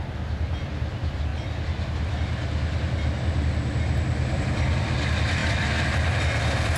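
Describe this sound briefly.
Freight train with a Ferromex GE Super 7 diesel locomotive passing close.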